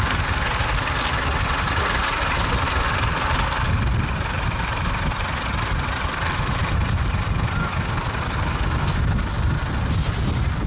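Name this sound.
truck engine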